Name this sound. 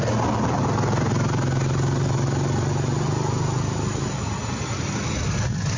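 engine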